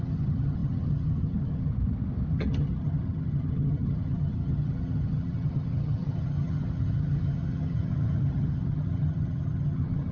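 Hitachi Zaxis 50 mini excavator's diesel engine running steadily while the machine slews round and works its boom and arm. Two brief sharp clicks, about two and a half seconds in and near the end.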